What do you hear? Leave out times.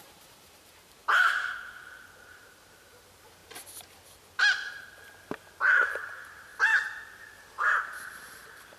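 Black-crowned night heron calling repeatedly.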